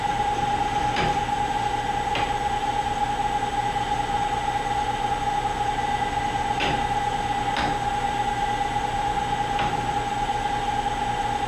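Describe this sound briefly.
Clausing 1500 lathe's 7.5 hp three-phase motor running on a variable frequency drive.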